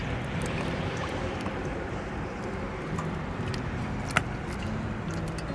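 Food frying in hot oil: a steady sizzle with scattered pops and clicks, one sharper pop about four and a half seconds in.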